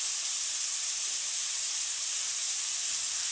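Chicken breasts and chopped green onions frying in hot olive oil in a skillet, with a steady sizzle.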